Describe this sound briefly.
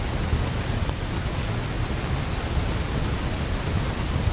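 Steady rushing noise with a heavy, uneven low rumble; no elephant calls or splashes stand out.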